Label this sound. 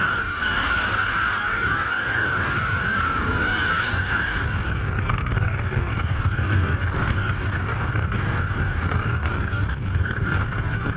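wind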